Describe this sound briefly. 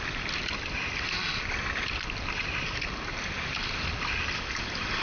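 Kayak paddle strokes dipping and splashing in fast, foamy river water, with short splashes scattered throughout.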